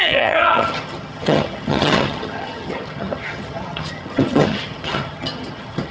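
A loud yell lasting about a second, then a series of heavy thumps of bodies landing on gym mats laid over a hollow raised platform: two about a second and a half and one and a half seconds in, and more about four to four and a half seconds in, during a knife-defence takedown.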